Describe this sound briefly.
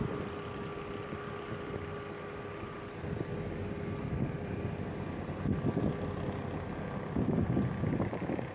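A boat's engine running steadily, with rushing water and wind on the microphone.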